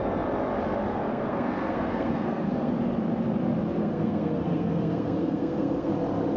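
Several Japanese auto race motorcycles, 600 cc two-cylinder racing engines, running at speed around the oval track as a loud, steady engine drone.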